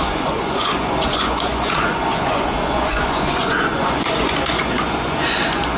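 A metal spoon clicking and scraping in a plastic cereal bowl: scattered light clicks, irregularly spaced, over a steady background hiss.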